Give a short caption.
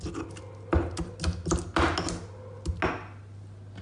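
Marble pestle crushing and grinding garlic with salt and olive oil in a marble mortar. Irregular knocks of stone on stone are mixed with wet scraping.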